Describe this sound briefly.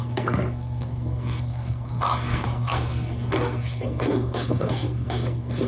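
Cornstarch brick being bitten and chewed: a scatter of short, soft crunching clicks.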